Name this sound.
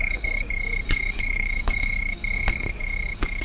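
cricket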